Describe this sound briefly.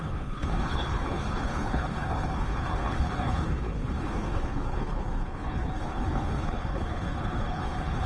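Yamaha RX135 air-cooled single-cylinder two-stroke engine running under load while riding at speed.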